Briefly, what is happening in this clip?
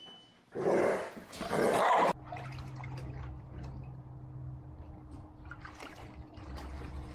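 Water sloshing and splashing in a plastic kiddie pool as a Belgian Malinois moves about in it, with a garden hose lying in the water.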